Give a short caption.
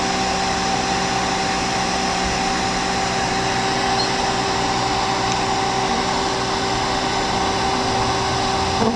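Bee vacuum motor running steadily, its hose sucking honey bees out of the hive cavity; an even motor noise with a steady whine.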